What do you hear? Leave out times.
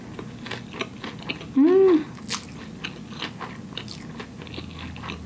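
Close-up eating sounds: spicy instant noodles slurped and chewed.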